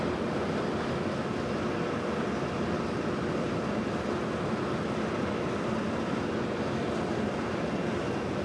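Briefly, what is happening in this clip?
Industrial exhaust fan running steadily: an even rushing noise with a few faint steady tones humming in it.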